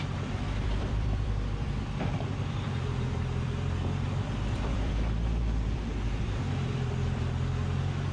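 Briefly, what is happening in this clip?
Heavily loaded Hoa Mai logging truck's engine labouring along a muddy track, a loud low rumble whose pitch steps up and down as the revs change. The truck is running with its rear differential broken, pulling on the front axle only.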